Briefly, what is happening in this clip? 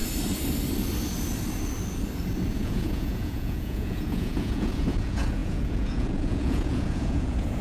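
Freight train of boxcars and tank cars rolling past close by: a steady rumble of wheels on the rails with occasional knocks.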